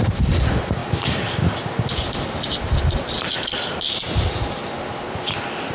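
Light scraping and clicking of a small tool working grease into the jaw slots of a steel 8-inch Cushman four-jaw lathe chuck, with soft low bumps from handling; the clicks cluster in the middle.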